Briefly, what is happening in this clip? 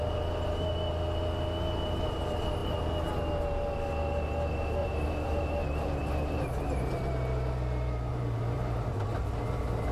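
Side-by-side UTV running steadily on the move, with a thin high whine over the engine that drifts up and down in pitch. The engine note shifts a couple of times.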